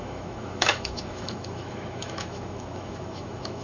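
Small handling clicks from a battery charger and an 18350 lithium-ion battery being fitted into it. One sharp click comes about a second in, followed by a few lighter, scattered ticks.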